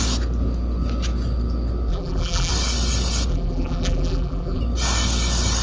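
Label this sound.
spray can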